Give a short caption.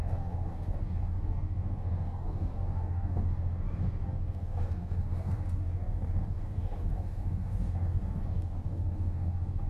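KiHa 48 500-series diesel railcar under way, heard on board: a steady low diesel drone under the rumble of the running gear.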